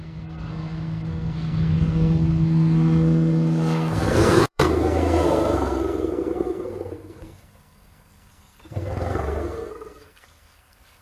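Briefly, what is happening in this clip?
Single-engine high-wing light aircraft flying low over a dirt airstrip, its propeller engine drone growing steadily louder as it approaches.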